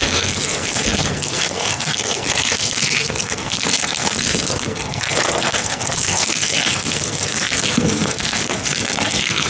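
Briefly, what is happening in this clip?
Water from a garden hose pouring and splashing onto soil and plants: a steady hiss with frequent small splashes.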